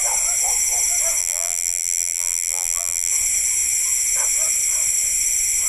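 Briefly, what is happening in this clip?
Night insect chorus of crickets and cicadas: a steady, layered high-pitched drone.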